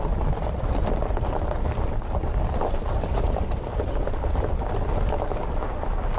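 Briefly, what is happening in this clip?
Car driving on a gravel road: tyres crunching over loose stones with a dense patter of small stone clicks, over a steady low rumble from the car.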